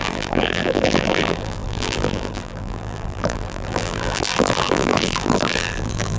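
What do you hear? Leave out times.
Scattered knocks and metal clatter as a push lawn mower is lifted onto a trailer piled with scrap and shifted into place, over a steady low hum.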